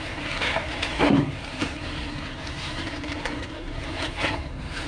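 Rustling and handling of a cloth drawstring dust bag as a handbag is pulled out of it, with one louder bump about a second in.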